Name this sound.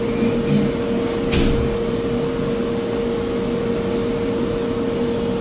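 handling noise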